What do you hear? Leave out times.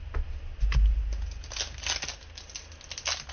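Foil Pokémon TCG booster pack wrapper being crinkled and torn open by hand.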